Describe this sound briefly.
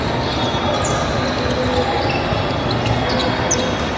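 Basketball game on a gym court: a ball bouncing on the floor, short sneaker squeaks, and a steady bed of voices.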